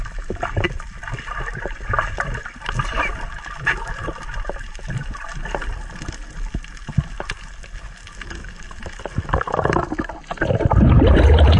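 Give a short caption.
Water churning and gurgling around an underwater camera.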